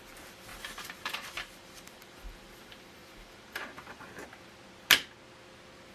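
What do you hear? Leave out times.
Small plastic building-set pieces handled and clicked together: scattered light clicks and rustling.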